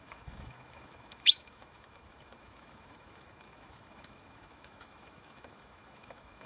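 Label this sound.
rain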